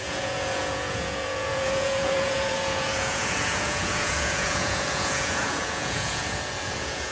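Pressure washer running, its jet spraying water in a steady loud hiss over a faint motor whine, switched on suddenly at the start.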